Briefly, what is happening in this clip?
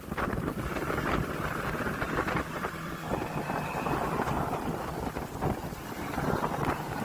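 Wind buffeting the microphone on a small fishing boat, over the rustle, knocks and splashes of a gill net being hauled in over the side.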